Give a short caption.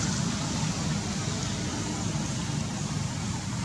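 A steady low rumble with a fainter hiss above it, even throughout, with no distinct calls, knocks or other separate events.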